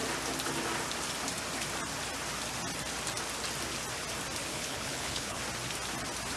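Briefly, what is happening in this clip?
Steady rain falling, drops splashing into puddles on pavement and onto leaves.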